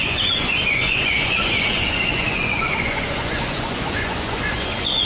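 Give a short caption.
Birds chirping and twittering over a faint steady outdoor hiss.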